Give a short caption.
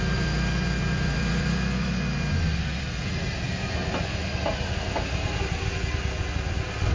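Wood-Mizer LT15 sawmill's gas engine running.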